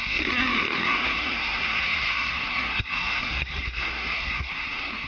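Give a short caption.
Dirt bike engine revving up and down as the rider accelerates, shifts and brakes along the track, heard through a helmet-mounted camera, with low rumble and occasional sharp knocks.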